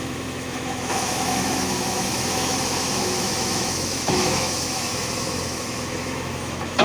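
JCB 3DX backhoe loader's diesel engine running steadily while the backhoe arm digs. A hiss joins about a second in, and two sharp knocks come past the middle and near the end.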